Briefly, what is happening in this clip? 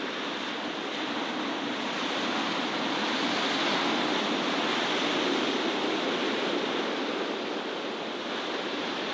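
Steady rushing noise of sea surf and wind, slowly swelling and easing.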